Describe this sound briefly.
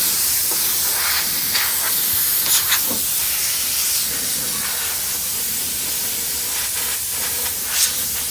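Gravity-feed compressed-air spray gun hissing steadily as it sprays a finish onto wood, with a few faint clicks; the hiss slowly grows quieter.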